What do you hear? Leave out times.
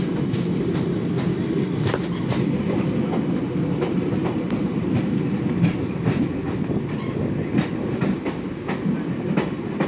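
A passenger train coach running along the track, heard from its open door: a steady rumble of the wheels on the rails, with irregular clicks and clacks as the wheels pass over rail joints.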